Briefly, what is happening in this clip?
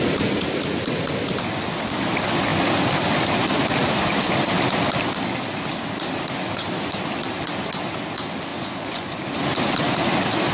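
Stone pestle pounding garlic, chili and salt in a coconut-shell mortar.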